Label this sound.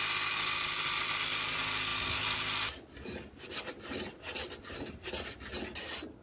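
jigsaw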